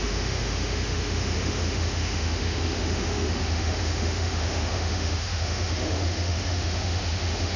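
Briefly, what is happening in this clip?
Touchless automatic car wash spraying a side-by-side UTV: a steady hiss of high-pressure water spray over a continuous low drone.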